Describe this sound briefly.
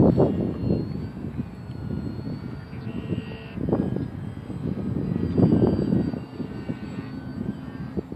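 ParkZone Visionaire RC plane's electric motor and propeller whining in flight overhead, the thin high whine drifting up and down in pitch as the throttle and distance change. Gusts of wind buffet the microphone at times.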